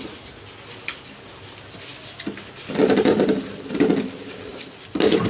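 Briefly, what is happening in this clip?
Flour being sifted through a round wood-rimmed drum sieve shaken over a metal basin: a shushing rattle in several separate bursts, with a few sharp knocks.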